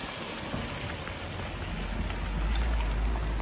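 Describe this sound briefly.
Outdoor city street ambience as a hiss-like haze.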